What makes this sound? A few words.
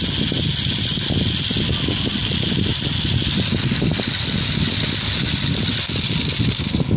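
toy car motor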